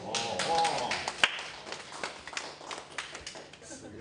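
Voices during the first second, then a small group clapping unevenly, with one sharp louder clap about one and a half seconds in.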